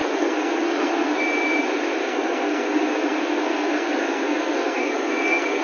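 Mobile crane's engine running steadily, with short high warning beeps about one and a half seconds in and again a few times near the end.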